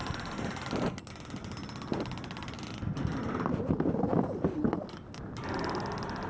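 A stick dragged and tapped along a chain-link fence, rattling the wire mesh in quick clicks, with several louder knocks about three and a half to four and a half seconds in.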